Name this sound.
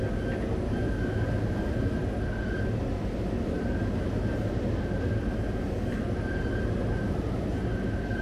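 dough machine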